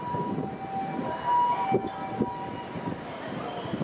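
Hankai Tramway tram 603's steel wheels squealing on the curved terminus track as it rolls in: a pair of steady high-pitched tones, with a higher, thinner squeal joining about two seconds in, over low city traffic noise.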